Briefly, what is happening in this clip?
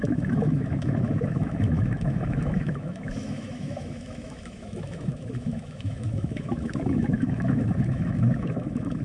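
Scuba diver breathing through a regulator, heard underwater.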